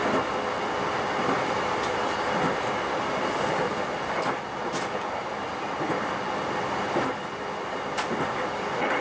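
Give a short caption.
Electric train running at speed, heard from inside the passenger car: a steady rolling rumble and hiss of wheels on rail, broken by scattered clicks and knocks from the wheels.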